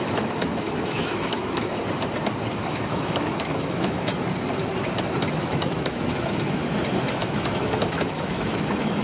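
A miniature railway train running on the track: steady wheel and rail noise with many short clicks, clickety-clack over the rail joints.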